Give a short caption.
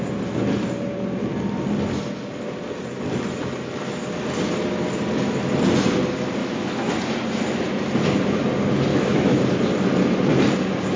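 Diesel local train running, heard from inside the passenger car: a steady rumble with the clickety-clack of the wheels over rail joints, and a faint thin wheel squeal through the first two thirds.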